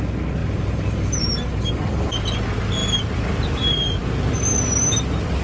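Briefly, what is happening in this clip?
A motor vehicle's engine running steadily with a low hum, its sound shifting abruptly several times.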